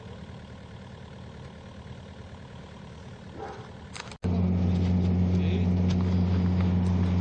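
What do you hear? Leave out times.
Diesel engine of a John Deere 50D mini excavator idling steadily.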